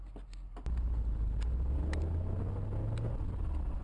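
Old Chevy pickup truck's engine running, heard from inside the cab while it drives: a loud, steady low rumble that cuts in abruptly about a second in, its pitch rising and falling slightly in the middle.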